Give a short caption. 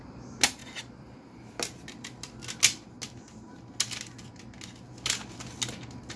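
A plastic CD jewel case and video CDs being handled. An irregular string of sharp plastic clicks and snaps comes as the case is worked open and the discs are unclipped from the hub and pressed back in, with a few louder snaps among them.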